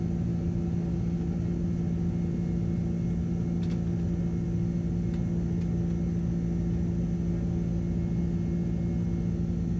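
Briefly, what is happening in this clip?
Boeing 767-300ER's engines at takeoff and climb thrust, heard from inside the cabin over the wing: a loud, steady drone with a strong low hum over a deep rumble.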